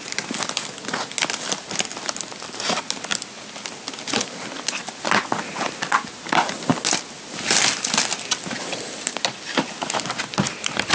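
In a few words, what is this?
plastic wrapping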